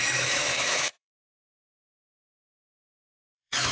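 Electric hand mixer running with a steady whir, its beaters whipping eggs and sugar in a glass bowl until pale and frothy; it cuts off abruptly about a second in.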